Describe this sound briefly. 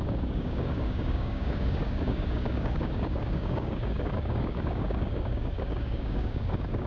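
Heavy wind buffeting on the microphone over a motorcycle's engine and road noise at riding speed, steady throughout.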